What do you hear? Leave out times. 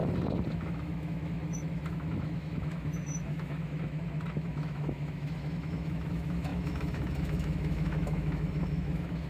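A vehicle's engine running steadily while it drives off-road along a dirt track, with occasional light clicks and knocks.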